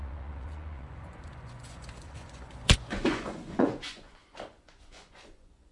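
A steady low hum of background ambience, broken about two and a half seconds in by a single sharp knock and a few short thumps and shuffles of movement. After that the hum drops away to a quiet room with faint small clicks.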